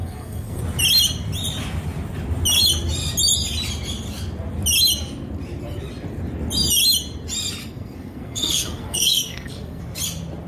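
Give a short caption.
Rainbow lorikeets screeching.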